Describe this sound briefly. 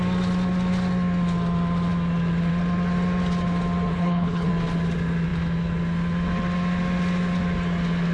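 Polaris snowmobile engine running at a steady cruising pace.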